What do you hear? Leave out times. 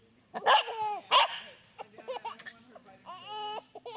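Cavachon puppy yapping in short high-pitched barks to invite play, in a run of quick yips. Mixed with it is a baby's babbling and giggling.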